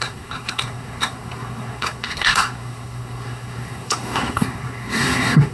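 Hard plastic trading-card cases clicking and clacking as they are handled and set down on a stack: sparse, irregular clicks, loudest about two and a half seconds in, with a short rustle and a low knock near the end.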